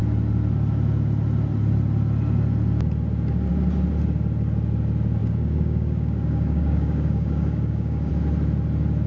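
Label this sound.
car engine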